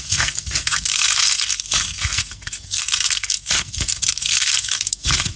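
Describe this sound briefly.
Soft clay being squeezed and pulled apart by hand, giving off a dense run of crackling and tearing.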